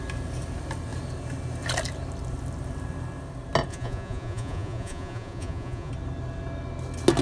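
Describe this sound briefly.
Cooking pot clatter: a stainless steel stockpot and its glass lid clink and knock a few times over a steady low hum.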